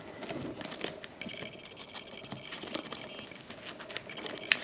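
Plastic shrink-wrap on a cardboard DVD box set crinkling and crackling faintly as fingers pick at it and pull it taut, with scattered small ticks and a sharper click near the end.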